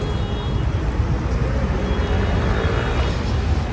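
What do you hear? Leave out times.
City street traffic going by.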